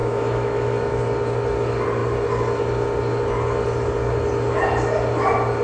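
Steady electrical hum and room tone during a timed silent pause, with a sharp click right at the start and faint short sounds about five seconds in.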